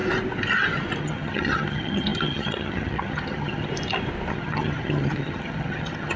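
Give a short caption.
Close-up eating sounds: mouth chewing with short wet clicks scattered throughout, and fingers squishing rice and egg curry against the plate.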